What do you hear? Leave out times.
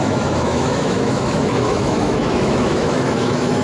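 Pure/factory stock race cars running together at racing speed on a dirt track: a steady, loud engine drone from the whole field.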